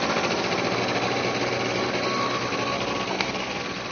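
Small motor scooter engine running as the scooter rides over the leaf-covered ground, a fast buzzing that gets quieter toward the end as it moves away.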